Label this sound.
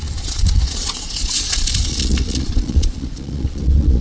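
grilling meat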